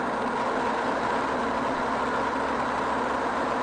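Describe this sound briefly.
Car engine and road noise heard inside the cabin, running steadily while cruising on a highway.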